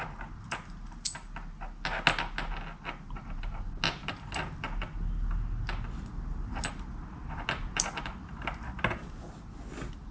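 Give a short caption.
Small metal cable plug and its wires being handled while they are soldered, giving irregular light clicks, taps and rattles.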